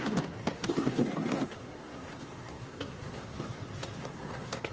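Steady roadside background noise with scattered clinks of steel serving pots, lids and ladles as food is dished out.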